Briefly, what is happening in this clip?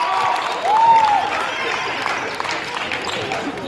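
Indoor basketball game: the ball bouncing on the wooden court among many short knocks, with players and onlookers calling out, all echoing in a large gym.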